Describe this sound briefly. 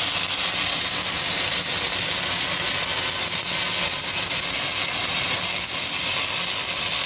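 Stick-welding arc from an E6010 electrode running the root pass of a pipe butt joint: a steady harsh crackling hiss.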